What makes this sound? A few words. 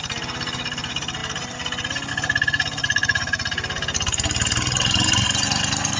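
hand tractor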